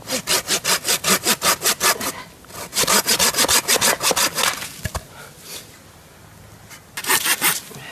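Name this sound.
saw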